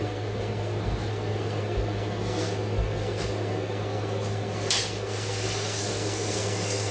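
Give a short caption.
Scattered clicks, knocks and short scraping strokes as a rigid foam insulation board is handled, scored and cut with a utility knife, over a steady low hum.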